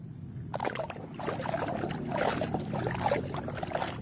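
Water sloshing and splashing in a tub of foamy, muddy water as a hand swishes plastic toys around to wash them. The splashes come in irregular bursts and get busier about half a second in.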